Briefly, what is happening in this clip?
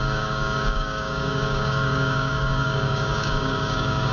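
Gas-powered string trimmer running steadily at high speed, its line cutting grass along a bed edge. A riding mower's engine hums underneath.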